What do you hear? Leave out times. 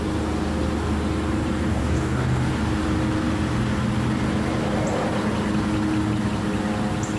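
A steady low mechanical hum made of several steady tones.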